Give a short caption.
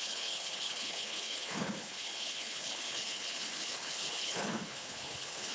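BR Fairburn 2-6-4 tank steam locomotive pulling away with its train: a steady hiss of steam.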